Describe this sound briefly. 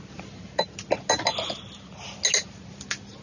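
Close-up eating sounds: chewing and slurping of spicy instant noodles and fried spam, broken by scattered sharp clicks of metal chopsticks in a ceramic bowl.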